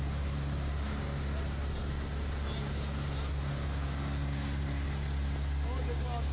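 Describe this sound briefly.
A motorboat's engine runs with a loud, steady low drone, while passengers' voices rise and fall over it.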